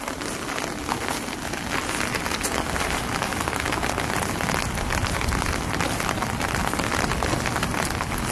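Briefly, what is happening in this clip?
Steady rain falling in a city street.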